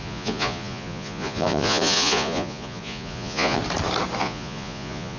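Handling of toy packaging: crinkling of a clear plastic bag and taps and clicks of the box and plastic parts. There is a louder rustle about one and a half seconds in and scattered clicks around it.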